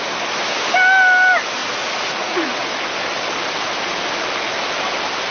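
Small waterfall pouring into a rocky pool, a steady loud rush of falling water. About half a second in there is a short, high, held call.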